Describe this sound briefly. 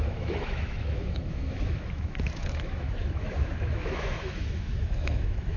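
Small waves washing onto a pebble beach.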